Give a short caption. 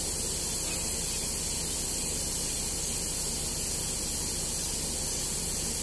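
Steady, even hiss with a low rumble beneath it, heard from inside a parked vehicle's cab.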